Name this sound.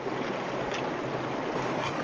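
creek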